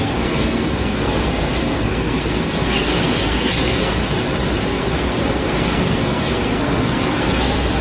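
Steady low rumble of a demolition site beside city traffic: a long-reach demolition excavator's diesel engine running, with two faint crunches about two and a half and three and a half seconds in.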